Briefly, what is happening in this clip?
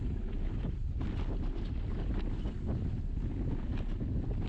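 Wind buffeting the microphone of a camera on a mountain bike riding down a rough gravel trail. There is a steady deep rumble, with scattered knocks and rattles from the bike and tyres over stones.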